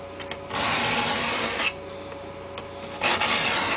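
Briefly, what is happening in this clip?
Knife blade drawn across the 300 face of a diamond-dust sharpening plate.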